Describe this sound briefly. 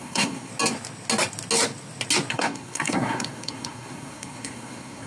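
Metal spatula scraping and knocking against an aluminium wok while stir-frying noodles with cabbage.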